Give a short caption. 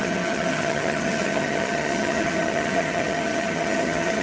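Steady hum of a running CO2 laser marking machine.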